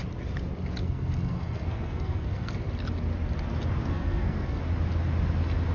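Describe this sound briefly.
A cat crunching dry kibble from a steel dish: small, sharp, irregular clicks.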